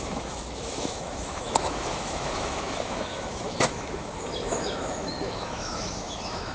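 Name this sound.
footsteps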